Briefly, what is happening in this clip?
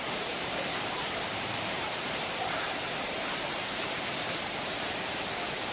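Heavy rain pouring down, a steady, even hiss, with faint children's voices now and then.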